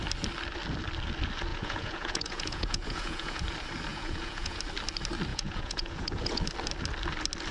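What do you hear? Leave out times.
Rain pattering on the microphone in many light drop ticks, with wind noise over it and a steady low hum underneath.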